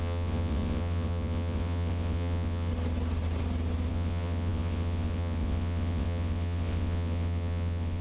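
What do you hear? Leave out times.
Steady drone of a light single-engine propeller airplane's engine and propeller in flight, heard inside the cabin: a loud, deep, even hum.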